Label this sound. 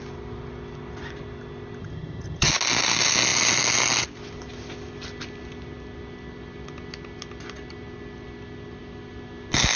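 arc welder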